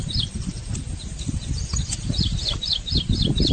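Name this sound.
bird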